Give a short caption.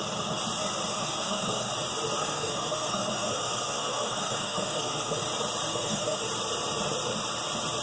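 Bathroom sink tap running into the basin.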